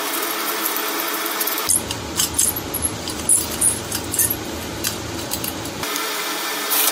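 Light metallic clinks of a coiled wire spring handle knocking against a small sheet-steel box as it is fitted by hand. The clicks are short and scattered, most of them in the middle, over a faint steady hum.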